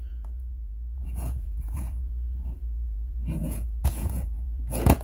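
Cardboard-and-plastic diecast car box handled and turned in the hand, with soft rustling and a few sharp taps on the table in the last second and a half. A steady low hum sits underneath.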